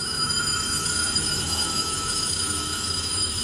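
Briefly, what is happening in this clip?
A power tool working steel, giving a steady high metallic whine with a ringing overtone over a rough grinding rumble.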